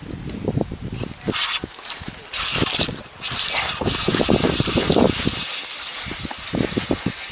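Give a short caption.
Rustling and knocking of a spinning rod and reel being handled, with sleeve and clothing brushing close to the microphone and a few brief scratchy hisses.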